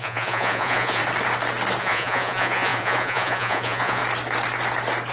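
Audience applauding, a dense patter of many hands clapping that starts suddenly just after the start and keeps going steadily.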